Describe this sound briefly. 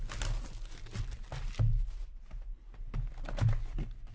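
Foil trading-card pack wrappers torn open and crinkled by hand, a run of rips and rustles that come and go.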